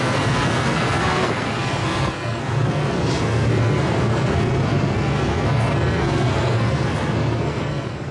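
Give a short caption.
Metrolink EMD F40PH diesel locomotive running under power, a steady low engine drone over the rumble of the train on the rails.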